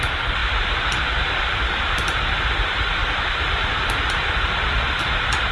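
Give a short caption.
Steady hiss of background noise with a few faint, scattered mouse clicks.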